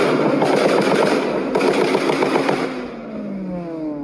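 Car exhaust crackling and popping in rapid strings for about the first three seconds, then the engine's revs falling away in one steady downward sweep.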